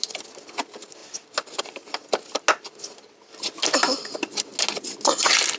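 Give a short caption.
Pliers gripping and working an old plastic push-pin fastener out of a plastic underbody panel.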